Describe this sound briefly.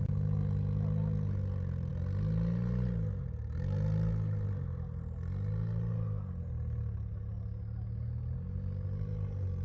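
Rock crawler's engine running under load, its throttle worked up and down in a series of revs, with some clatter.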